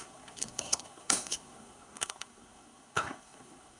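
LEGO plastic bricks and plates clicking as they are handled and pressed together: a handful of sharp, separate clicks about a second apart.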